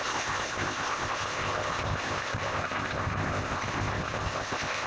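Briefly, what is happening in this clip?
Wind rushing over the microphone of a motorcycle-mounted camera at road speed, a dense steady noise over the bike's engine.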